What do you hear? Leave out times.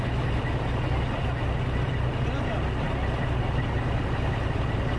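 A truck engine idling steadily close by.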